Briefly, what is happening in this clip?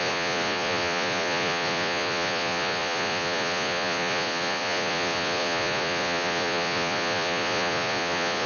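Heavy rain hammering on a corrugated tin roof: a dense, steady patter of drops on the metal that holds even throughout.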